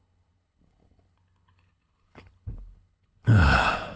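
A man drinking, with faint swallowing sounds, then a short, loud breathy sigh about three and a half seconds in, fading within half a second.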